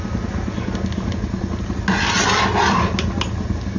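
Metal ladle stirring and scraping thick kheer in a steel pot, with a sharp clink of the ladle against the pot about two seconds in, followed by about a second of scraping, over a steady low hum.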